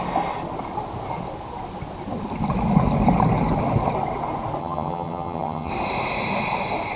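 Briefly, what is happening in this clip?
Scuba regulator breathing heard underwater.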